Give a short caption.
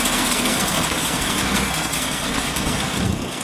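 Norwood LumberPro HD36 portable band sawmill running: its engine works under load while the band blade saws through a squared log.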